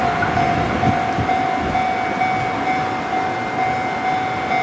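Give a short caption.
Japanese level-crossing warning bell ringing steadily with the barriers down.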